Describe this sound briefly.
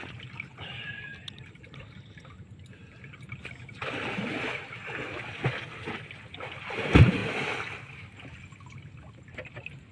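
Irregular splashing and sloshing of water as a man wades chest-deep and feels for fish by hand.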